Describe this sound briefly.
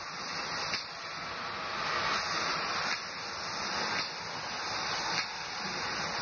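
Airless spray gun, fed by a Tornado Tiger 62.40 airless pump, spraying water-based epoxy paint.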